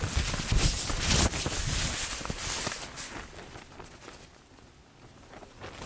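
Wind gusting on the microphone: a rough low buffeting that builds to its loudest about a half to one and a half seconds in and dies away, with a few irregular knocks and rustles.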